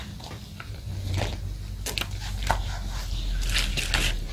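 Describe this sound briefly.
Tint brush and gloved fingers working straightening cream through wet hair: a long run of short, irregular, wet scratchy strokes, close up.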